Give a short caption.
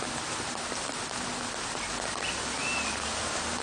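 Steady rain falling through park trees onto leaves and grass: an even hiss with many sharp drop hits scattered through it.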